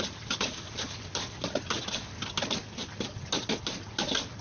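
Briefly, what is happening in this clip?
A metal spatula stirring and turning duck pieces in green chili paste in a wok.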